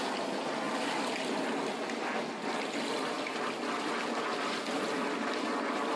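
Steady splashing and churning water of a busy swimming pool, with a swimmer kicking along on a foam float.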